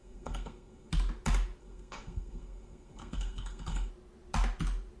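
Typing on a computer keyboard: irregular key presses with a few louder strokes, stopping shortly before the end.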